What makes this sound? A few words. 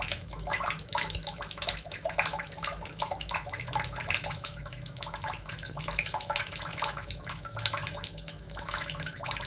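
water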